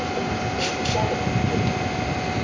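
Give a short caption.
Metra Electric bilevel electric multiple-unit train standing at a platform, its onboard electrical equipment giving a steady hum with high whining tones.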